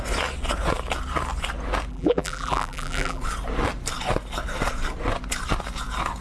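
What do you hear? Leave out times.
Close-miked crunching and chewing of mouthfuls of freezer frost ice, a rapid run of crisp crackles, with a metal spoon scraping the frost in a metal bowl.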